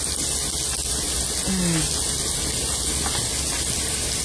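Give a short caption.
Steady sizzling of chopped onions and curry masala frying in a wide pan over a wood fire, with a faint fine crackle.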